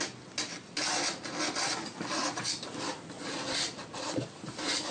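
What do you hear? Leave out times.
Young kittens scrabbling and rustling in a blanket-lined cardboard box, claws scratching on cardboard and fabric.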